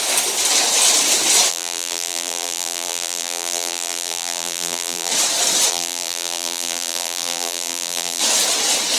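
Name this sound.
hail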